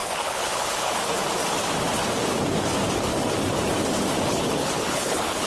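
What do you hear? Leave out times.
Steady rain falling, an even hiss.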